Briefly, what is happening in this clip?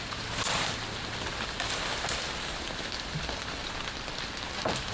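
Steady rain falling on woodland, with a few sharp cracks scattered through it.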